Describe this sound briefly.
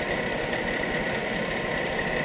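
Gorton 9-J vertical milling machine running steadily, its 3 hp two-speed main motor on the high-speed winding, driven by a VFD at 60 hertz, with a steady high whine over the running noise.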